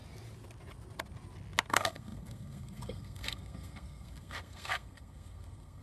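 Worn leather Sperry Top-Sider boat shoes scuffing and scraping on asphalt as bare feet slide into them and step. Scattered short scrapes and clicks, the loudest a quick cluster about one and a half seconds in, over a low steady rumble.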